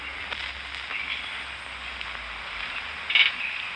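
Hiss and crackle of an early-1930s optical film soundtrack with no speech, and a brief louder burst near the end.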